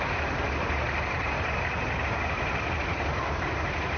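Class 31 diesel locomotive's English Electric V12 engine running as the train approaches at a distance, a steady low rumble.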